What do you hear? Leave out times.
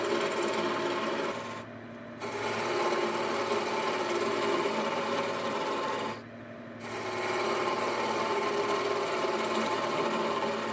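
Wood lathe running with a turning tool cutting into a spinning fir blank: a steady motor hum.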